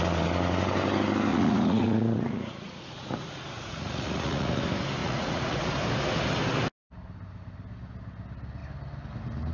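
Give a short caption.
Scania V8 truck engines with open exhaust pipes pulling away under load, the exhaust note rising and falling with each gear change.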